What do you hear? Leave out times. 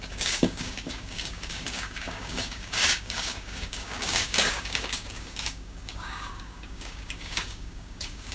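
Gift wrapping paper being picked at, peeled from its tape and torn open, in scattered short crinkles and rips.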